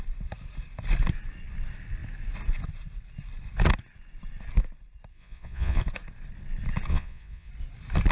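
Mountain bike ridden fast over a dirt jump track, heard from a rider-worn GoPro: heavy wind rumble on the microphone, broken by about six sharp clunks and rattles from the bike over bumps and landings. The loudest clunk is a little under four seconds in.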